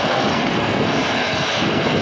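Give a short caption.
Jet airliner's turbofan engines running loud and steady: a dense rushing noise with a faint high whine.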